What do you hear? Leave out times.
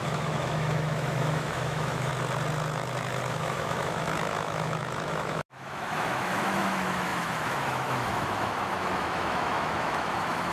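Car engines running steadily under a continuous rushing noise.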